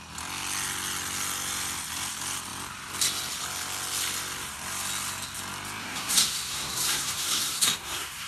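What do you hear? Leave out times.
Honda UMK450T brush cutter, its GX50 four-stroke engine running at high revs as the two-tooth blade cuts tall grass, with sharp ticks as it strikes stems.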